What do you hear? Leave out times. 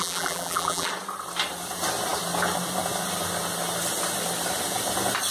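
Steel spoon stirring cooked black chickpeas around a metal kadai, scraping the pan, with frequent clinks of spoon on metal.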